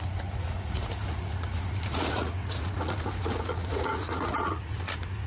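Thin plastic carrier bag rustling and crinkling as plastic bowls are pulled out of it and set down, with several sharp clicks of plastic near the end.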